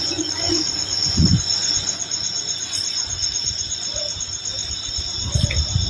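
Crickets chirping in a faint, steady, high-pitched pulsing trill, with a few soft low thumps about one and a half seconds in and again near the end.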